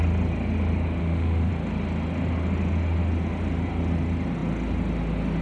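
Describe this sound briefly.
Helicopter hovering and manoeuvring close by: a steady low drone that swells and fades as it moves.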